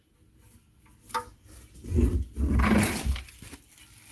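Handling of a car radiator and its plastic wrapping: a single click, then about a second and a half of dull thumps and plastic rustling as the heavy radiator is moved.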